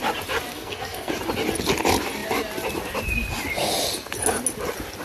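Two dogs panting while they play, a shaggy herding dog and a black Labrador-type dog.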